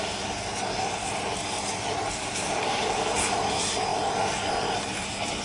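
Vacuum cleaner running steadily, sucking dust out of freshly drilled wall-box holes.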